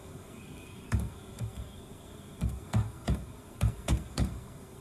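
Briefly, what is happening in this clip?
Typing on a computer keyboard: irregular runs of keystrokes with short pauses between words.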